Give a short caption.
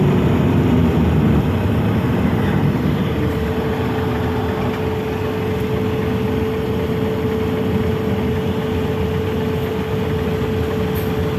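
Mercedes-Benz O 405 city bus running on the road, its inline-six diesel engine heard throughout.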